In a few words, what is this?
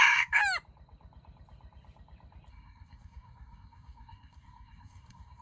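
rooster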